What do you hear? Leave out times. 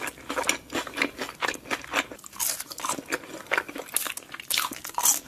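Close-miked ASMR eating of breaded fried onion rings and a burger.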